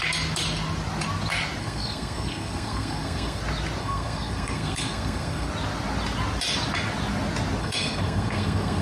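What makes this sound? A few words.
wrench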